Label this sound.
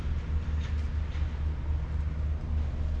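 vehicle engine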